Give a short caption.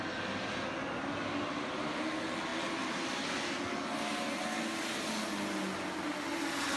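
A pack of race cars running flat out past on a circuit straight.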